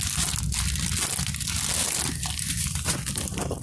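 Plastic bread bag crinkling as it is handled and turned over, in several irregular bursts that grow quieter near the end.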